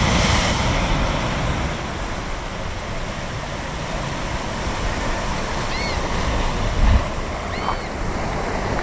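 Ocean surf breaking and washing up a sandy beach, a steady hiss with a low rumble, one wave surging loudest about a second in. Two short high chirps come near the end.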